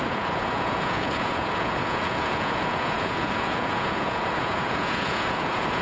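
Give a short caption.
Onboard sound of an FPV flying wing in flight: the motor and propeller whine at a steady pitch under heavy rushing wind noise over the airframe.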